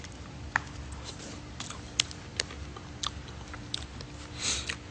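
Eating oatmeal with nuts: chewing, with a spoon clicking against the bowl in scattered, irregular taps and a short rustle near the end.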